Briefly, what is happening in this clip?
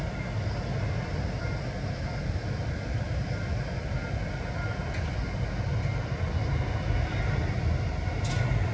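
Boeing 787 airliner's twin jet engines at takeoff power.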